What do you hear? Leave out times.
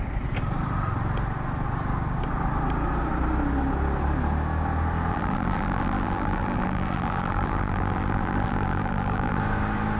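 Yamaha MT-15's 155 cc single-cylinder engine through its stock exhaust, heard from the rider's seat over wind rush while accelerating.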